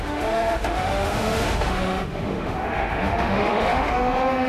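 Ford Fiesta rally car being drifted in donuts, its engine revving hard with the pitch rising, dipping about two seconds in, then climbing and holding, while the tyres squeal and skid on tarmac.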